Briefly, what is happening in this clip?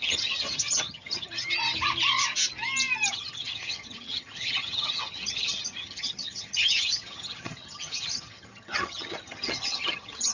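Many small aviary finches and canaries chirping and calling together in dense, overlapping high chirps.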